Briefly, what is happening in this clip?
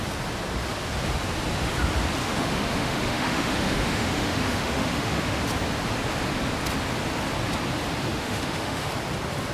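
Steady wash of surf breaking on a sandy beach.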